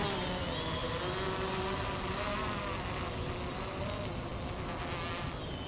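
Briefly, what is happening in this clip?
DJI Phantom 2 quadcopter's four motors and propellers spinning up and lifting off.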